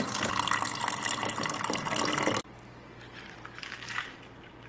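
Water running from a water dispenser into a stainless-steel water bottle, a steady splashing fill that cuts off abruptly about two seconds in. After that there is only a low steady hum and a few faint small sounds.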